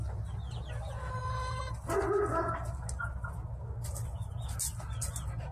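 Backyard hens clucking and calling in a coop, a few short calls with the loudest about one and a half seconds in. A few sharp clicks come near the end, over a steady low hum.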